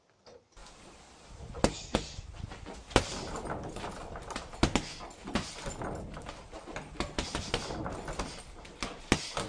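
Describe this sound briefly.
Boxing gloves striking a hanging heavy punching bag in irregular flurries of hard thuds.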